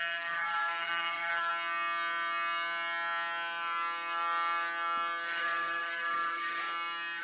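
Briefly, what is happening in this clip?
Electric hair clipper running with a steady buzz as it is passed over very short hair to trim stray hairs.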